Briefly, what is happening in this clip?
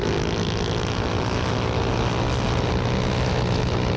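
Racing go-kart engine running hard at speed, heard from on board the kart.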